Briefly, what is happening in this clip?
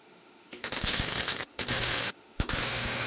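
Steel axe head rubbed back and forth in separate strokes on an abrasive flat surface.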